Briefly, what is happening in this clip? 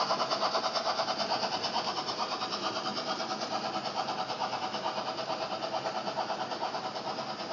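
HO-scale model trains running on the layout: BR 50 model steam locomotives' electric motors whirring and tank-car wheels rattling along the track, a steady mechanical clatter.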